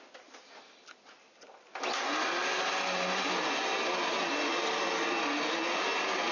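Upright vacuum cleaner switched on a little over one and a half seconds in, after a few light clicks, then running steadily, its motor hum wavering up and down as the hose nozzle works over the leather sofa cushions.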